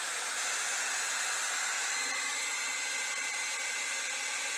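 Handheld hair dryer running steadily, a loud even rush of air with a faint steady whine.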